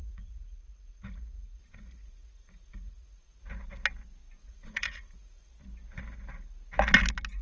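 American robin pecking and rummaging in sunflower seed in a tray feeder close to the microphone: seeds rattling and clicking in short scattered bursts, each with a low rumble under it. The loudest clatter comes near the end as the robin takes off from the tray.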